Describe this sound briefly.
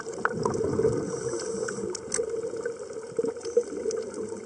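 Scuba breathing heard underwater.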